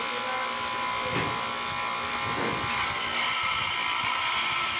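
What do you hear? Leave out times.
Bench grinder running while a lathe tool bit is held against the spinning wheel and ground.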